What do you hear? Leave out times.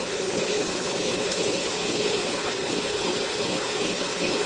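Steady mechanical hum of a cable-driven servo arm's power-assist capstan spinning continuously, with micro servos working the cables wrapped around it. The hum holds an even pitch throughout, with no pauses or changes.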